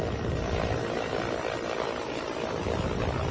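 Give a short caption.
Rescue helicopter hovering, heard from aboard at the open hoist door: a loud, steady rotor and engine noise with a constant drone and rushing air throughout.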